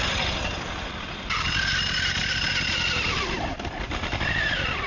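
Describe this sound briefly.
Turbocharged two-cylinder Yanmar diesel engine of a homemade motorcycle running under way, with a low rapid pulsing and a high whine that rises in pitch several times as it accelerates. The sound changes abruptly in several places.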